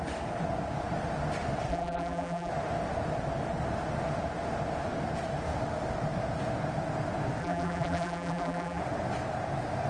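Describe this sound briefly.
Airport shuttle people-mover train running at steady speed in a tunnel, heard from inside the car: a constant whine over a rolling rumble, with a few light clicks along the way.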